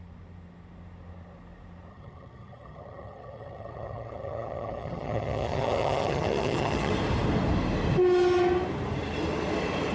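Diesel multiple unit approaching over the level crossing, its engine and wheel noise building steadily over several seconds. About eight seconds in it gives a short horn blast, the loudest moment, and then begins to fade as it passes.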